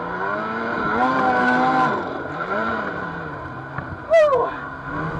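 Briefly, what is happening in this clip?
Turbocharged Polaris 850 snowmobile engine running under way.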